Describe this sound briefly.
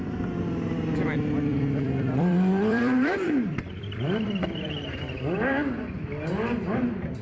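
Sport motorcycle engine revving up and down again and again during stunt riding, its pitch swinging rapidly.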